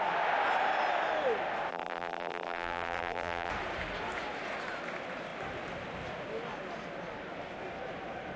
Football-match Crowd Cheer Ambience .stereo
Starts and builds with a cheer that is rather distant.
Recording of the football game at Wimbledon Stadium, sitting in the upper stands so the main body of the cheering crowd is rather distant leading to some losses in the high frequency bands.
Recorded in stereo with spaced A/B Omni
soccer, cheers, fans, shouting